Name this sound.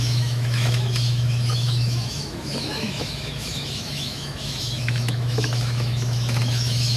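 birds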